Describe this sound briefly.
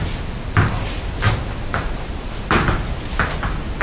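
Footsteps of wedge-heeled sandals on a laminate floor.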